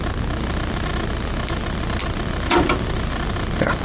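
A few light, sharp clicks and taps over a faint steady hum: multimeter test probes being handled against a charge controller's terminal screws.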